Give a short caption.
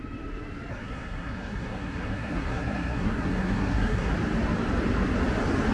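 Montreal metro Azur train on rubber tyres pulling away and accelerating. Its motors' whine rises in pitch while the rolling rumble grows steadily louder.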